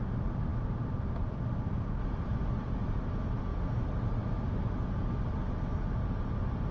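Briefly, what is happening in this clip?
Steady flight-deck noise of an Airbus A321 on final approach: rushing airflow and engine noise heard inside the cockpit, with a thin steady high tone running under it.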